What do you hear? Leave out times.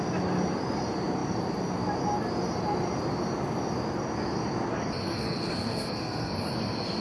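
Steady high trilling of an insect chorus.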